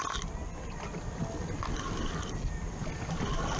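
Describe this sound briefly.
Spinning fishing reel being cranked, its handle turning steadily, over a steady background of wind and water.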